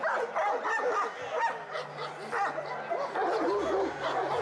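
Several Šarplaninac (Yugoslav shepherd) dogs barking at once, their barks overlapping almost without a break.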